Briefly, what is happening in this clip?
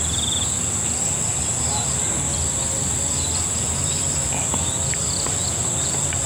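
Steady high-pitched chirring of crickets and other insects over a low background rumble.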